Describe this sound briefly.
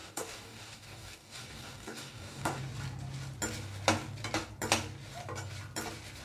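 A slotted ladle scrapes and clinks irregularly against a metal kadai as dried red chillies and garlic cloves are stirred and tossed while they roast. The strokes come at uneven intervals, some much sharper than others.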